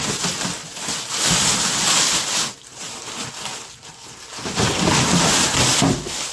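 Plastic bag crinkling and rustling as it is pulled off a mini-split indoor unit in its cardboard box, in two spells with a quieter pause between and a short knock near the end.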